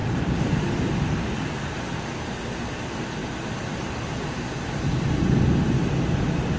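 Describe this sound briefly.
Steady rain from a thunderstorm.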